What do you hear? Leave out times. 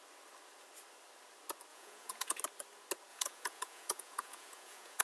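Typing on a computer keyboard: irregular key clicks in quick runs, broken by short pauses.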